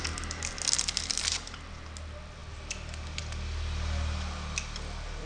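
Clear plastic lollipop wrapper crinkling as it is pulled off for about the first second and a half. Then a few faint mouth clicks as the hard candy is sucked, over a steady low hum.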